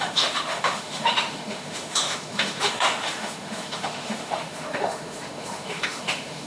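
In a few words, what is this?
dog bowl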